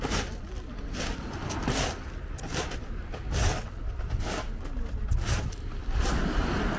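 Footsteps crunching on beach pebbles at walking pace, with a small wave hissing up over the pebbles near the end.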